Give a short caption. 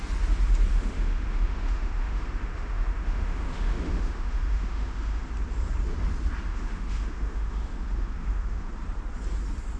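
A steady low hum.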